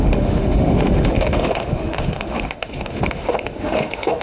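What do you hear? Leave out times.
Orbea downhill mountain bike riding fast over a rocky, leaf-covered trail: tyres crunching over rocks and dry leaves, and the bike rattling and knocking continuously over the bumps.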